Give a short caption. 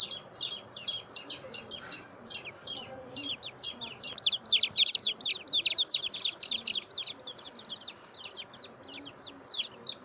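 Baby chicks peeping.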